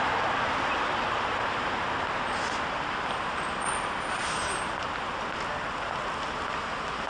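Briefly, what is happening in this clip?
Street ambience with a diesel city bus pulling in and slowing to a stop, its engine a steady rumble under traffic noise, with a few small clicks.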